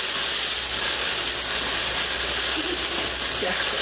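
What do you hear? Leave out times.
A steady, loud hiss, with faint voices now and then.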